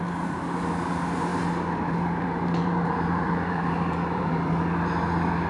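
Westbahn electric double-deck train approaching from a distance: a steady low hum under a spread-out rumble that slowly grows louder as it nears.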